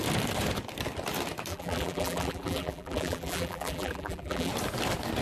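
Brown paper takeaway bag rustling and crinkling as hands open it and rummage inside, a run of irregular crackles.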